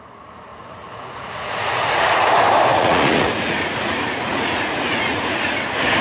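Intercity train pushed by a Deutsche Bahn Class 101 electric locomotive, passing at speed: wheel-and-rail rumble and rushing air build from far off into a loud pass-by, with some clickety-clack from the coaches. The sound swells again near the end as the locomotive at the rear goes by.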